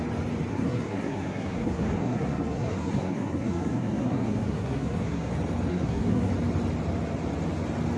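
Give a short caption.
Heavy diesel machinery running with a steady, continuous drone while an excavator and bulldozer work a pile of coal.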